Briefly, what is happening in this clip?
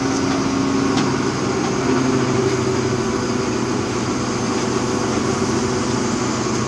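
Engine of a truck-mounted hydraulic loader crane running steadily to power the crane, a continuous mechanical hum.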